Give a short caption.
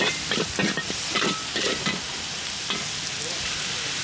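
Metal spatula scraping rapidly against a black wok as noodles, meat and greens are stir-fried over high heat.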